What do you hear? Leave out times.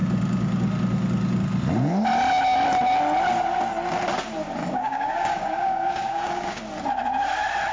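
BMW E46 race car's engine revving.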